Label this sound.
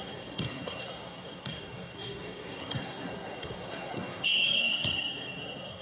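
whistle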